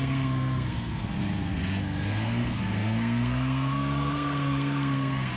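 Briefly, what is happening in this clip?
Buran snowmobile engine pulling through deep snow.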